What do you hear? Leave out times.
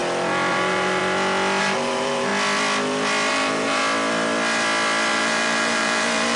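Open-cockpit race car's engine at full throttle, its note climbing through the revs and cut by short dips at several gear changes.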